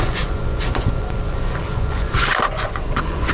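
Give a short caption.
Unboxing handling sounds: plastic packaging crinkling and rustling in short bursts, mixed with irregular clicks, taps and scrapes as a keyboard and its box are handled.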